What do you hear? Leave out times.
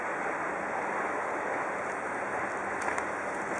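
Steady rushing rumble of a freight train hauled by an ET22 electric locomotive, approaching from a distance.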